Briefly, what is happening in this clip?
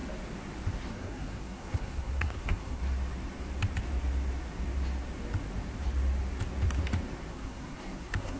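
Irregular clicks of a computer mouse and keys, about ten spread out, over a steady low hum.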